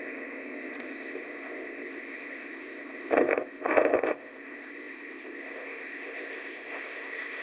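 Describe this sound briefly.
Yaesu FT-857 receiving the International Space Station's Russian-segment FM channel with no voice on it: a steady radio hiss with a constant low hum tone.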